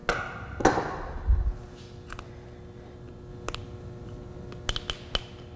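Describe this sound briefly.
Small metal clinks and a short scrape as steel valve parts, a regulator's diaphragm plate assembly held in a bench vise, are handled and worked apart with hand tools.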